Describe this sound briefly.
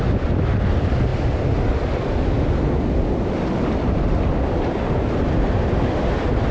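Ocean surf washing onto a sandy beach, with wind buffeting the microphone in a steady, gusting rumble.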